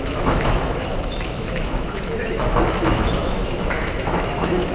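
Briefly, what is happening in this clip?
Amateur boxing bout in a large hall: irregular knocks and thuds of the boxers' footwork and gloved punches in the ring, over a steady hall hubbub with shouting voices from around the ring.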